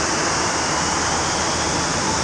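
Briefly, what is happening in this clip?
Boeing 787-10 jet engines heard from afar, a steady rushing roar that grows slowly louder.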